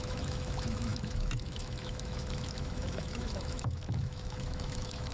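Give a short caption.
Water trickling and pouring steadily aboard a fishing kayak, over a faint steady hum.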